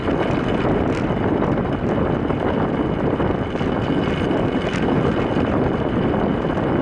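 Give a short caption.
Steady rushing noise of a track bicycle riding at speed on a wooden velodrome track, picked up by a camera mounted on the bike's frame: tyres rolling on the boards and the drivetrain, with a thin steady high whine over it.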